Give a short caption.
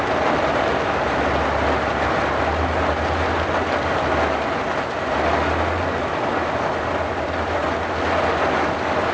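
Steady rain falling on a vehicle's windshield and roof, heard from inside as an even, unbroken hiss.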